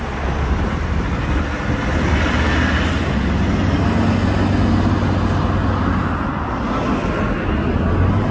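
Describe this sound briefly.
Diesel highway coach pulling away and driving off, its engine a steady low rumble mixed with road traffic as cars pass close by in swells.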